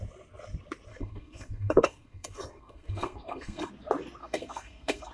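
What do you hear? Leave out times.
Steel spatula scraping and knocking against a steel kadai, irregular clinks and scrapes, as a thick spice masala is stirred and fried down with a little water.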